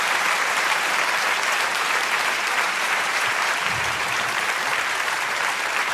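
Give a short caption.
A crowd applauding.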